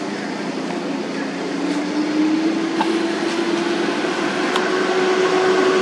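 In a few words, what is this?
engine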